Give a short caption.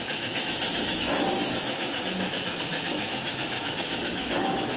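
A steam locomotive's running sounds.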